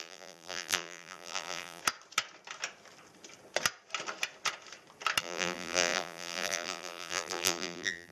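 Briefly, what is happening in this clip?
Hands handling and fitting an inverter board assembly on its sheet-metal mounting plate inside the unit.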